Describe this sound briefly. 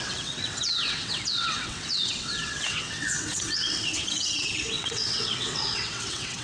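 Birds chirping and calling continuously: a dense run of short, quick chirps from several birds.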